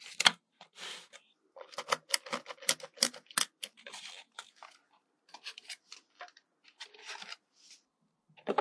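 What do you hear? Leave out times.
Small magnetic balls clicking and snapping together, with short rattling runs as strings of balls are handled and set in place. The clicks come irregularly, some in quick runs, with brief silent gaps between.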